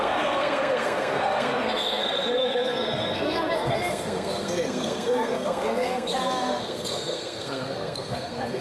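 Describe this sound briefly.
Indoor basketball game in a reverberant sports hall: the ball bouncing on the wooden court, players' voices and shouts, and short high-pitched squeaks scattered throughout.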